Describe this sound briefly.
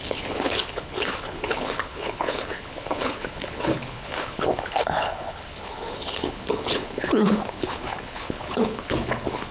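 Close-miked eating sounds of two people eating banku and fried tilapia with their fingers: chewing, lip smacks and wet mouth clicks, with fingers pulling at the fish.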